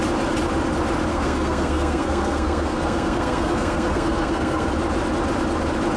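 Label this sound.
diesel locomotive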